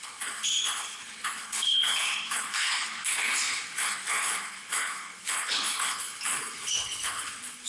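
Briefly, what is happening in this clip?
Table tennis rally.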